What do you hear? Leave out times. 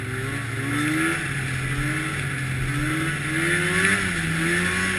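Snowmobile engine heard from the sled it is mounted on.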